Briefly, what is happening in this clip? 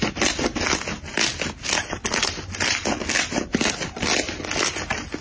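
Hands squishing and kneading a large mass of soft pink and yellow slime, which crackles and pops. It starts as a few slow squishes with sharp pops.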